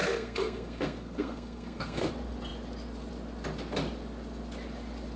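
Refrigerator door opened and a plastic bowl set inside: a string of short knocks and clunks, several close together in the first two seconds and two more about four seconds in, over a faint steady low hum.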